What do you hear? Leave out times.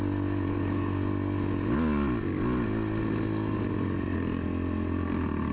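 ATV engine running under load, revving up and down repeatedly as the throttle opens and closes.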